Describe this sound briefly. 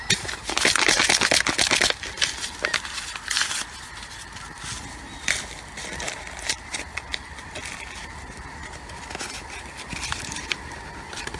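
Small twig fire crackling in a titanium firebox stove under a cooking pot.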